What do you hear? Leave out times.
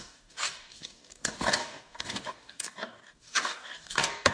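Metal parts of an industrial light fixture clattering and clinking as it is taken apart by hand.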